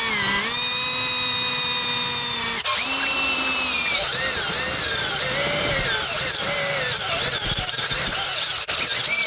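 Power drill turning a step drill bit through a metal panel, opening a pilot hole out toward a 7/8-inch step. A steady motor whine runs for about three seconds; after a brief dip the cut goes on with a wavering, uneven pitch as the bit bites into the metal.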